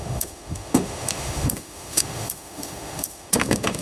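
Ratcheting plastic pipe cutter squeezed shut on a pipe, clicking sharply about every half second with a quick cluster of clicks near the end as it cuts through.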